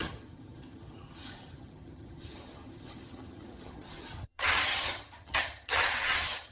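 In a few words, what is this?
trowel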